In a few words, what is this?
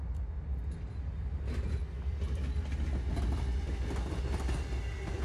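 passenger train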